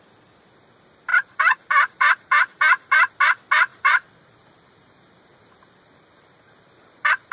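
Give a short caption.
A turkey call working out hen-turkey yelps. It gives two single notes.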